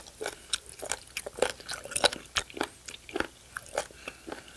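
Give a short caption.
A person chewing raw spoon worm close to the microphone: a dense, irregular run of sharp clicking bites and mouth smacks.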